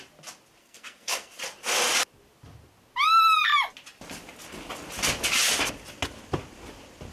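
Rustling and scraping of cloth and movement, then a short high-pitched cry about three seconds in that rises and falls in pitch, the loudest sound. Irregular scuffling and knocking follow.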